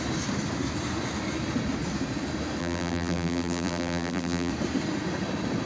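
Freight train of tank cars rolling steadily past a grade crossing: the continuous rumble and clatter of wheels on the rails.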